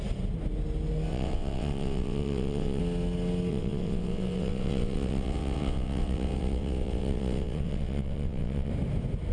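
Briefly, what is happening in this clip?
Mazda RX-7 FD3S's twin-turbo rotary engine heard from inside the cabin at track pace.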